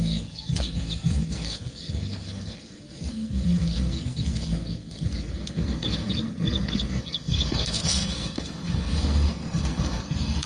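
Birds calling, with many short repeated chirps that grow thicker in the second half, over a low rumble, and a single sharp click near the end.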